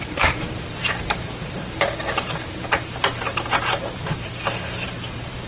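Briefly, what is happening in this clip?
Small sharp clicks and taps of DDR3 SO-DIMM memory modules being pushed into a laptop's memory slots and snapping into the slot clips.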